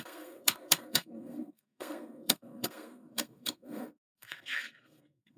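Small magnetic balls snapping together, about nine sharp clicks at an uneven pace over a softer rattle of balls rolling against each other.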